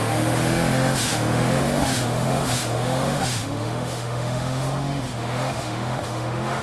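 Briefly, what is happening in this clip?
Twin-turbo Ford Ranger pickup under hard acceleration, its rear tyres spinning and smoking in a burnout. The engine revs up and down again and again with sharp bursts in between.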